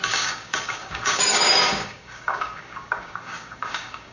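Metal clinks and rattles of a hex key working loose the pommel nut at the bottom of a fencing sabre's handle. A string of sharp clicks, the loudest a brief metallic ring about one and a half seconds in, then lighter clicks.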